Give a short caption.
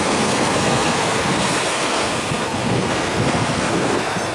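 Wind gusting across the microphone over the steady wash of sea waves, the gusts swelling and easing.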